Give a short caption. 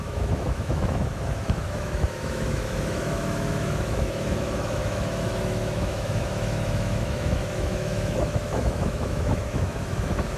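Outrigger boat's engine running steadily at speed, with the rush of wind and water past the hull.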